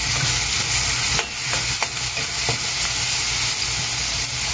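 Chopped vegetables sizzling in hot oil in a stainless steel pan, stirred with a metal slotted spoon that taps against the pan a few times.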